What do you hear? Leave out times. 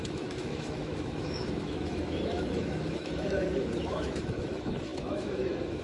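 Domestic pigeons cooing in a crowded loft over a steady low background hum.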